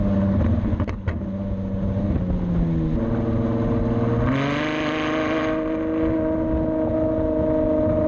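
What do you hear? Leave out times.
Ferrari FF's V12 through a Tubi Style valved exhaust, recorded at the tailpipes while driving: the engine note climbs and drops back at each gear change, several times over.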